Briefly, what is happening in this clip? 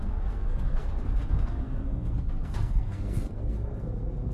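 Engine of a light truck loaded with concrete electric poles running low and steady as it crawls through deep mud ruts.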